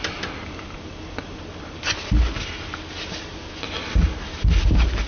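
Heckler & Koch MR308 rifle being handled and shifted on a workbench: scattered light clicks and a few dull knocks, the loudest about two seconds in and again around four seconds in.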